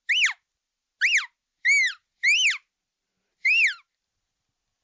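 Imitated elk calf distress calls: about six short, high-pitched mews, each rising then falling, in quick, uneven succession. This is the frantic, injured-calf call meant to bring cows in.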